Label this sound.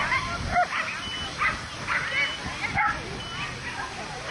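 dog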